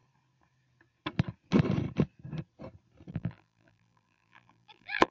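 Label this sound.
plastic bag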